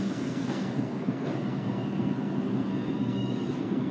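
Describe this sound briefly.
Bombardier R142 subway train pulling into the station and slowing to a stop: a steady rumble of the cars.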